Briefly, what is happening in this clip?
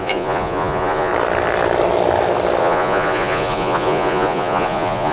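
Steady drone of the Goodyear blimp's twin propeller engines flying low overhead, mixed with a rushing noise.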